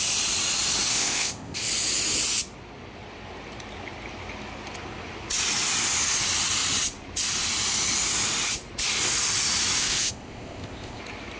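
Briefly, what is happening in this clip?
Compressed-air paint spray gun spraying a pearl coat.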